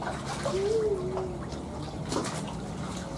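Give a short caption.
Shallow muddy pond water splashing and sloshing as a person wades and sweeps a hand net through it to catch catfish, over a steady trickle of water.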